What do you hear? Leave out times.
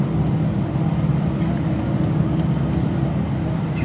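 Steady low engine drone that holds an even pitch and level.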